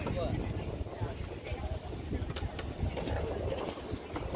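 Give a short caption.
Wind rumbling on the microphone under indistinct voices talking nearby, with a few sharp clicks.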